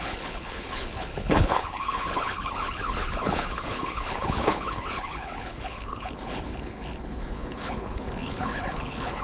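Spinning reel being cranked during a lure retrieve, with a steady squeaky whine for about three seconds and a couple of light knocks, over wind rumble on the microphone.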